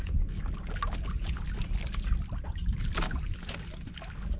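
Wind buffeting the microphone and water lapping against the hull of a small outrigger boat drifting at sea, a steady low rumble broken by a few light knocks and splashes.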